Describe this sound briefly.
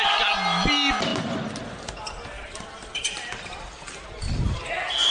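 Floorball in play: sharp clicks of sticks striking the plastic ball and each other.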